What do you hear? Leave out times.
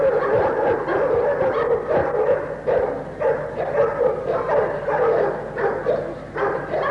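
A dog barking rapidly and without let-up: a protection dog held back by its handler, barking at an approaching decoy in bite-work training.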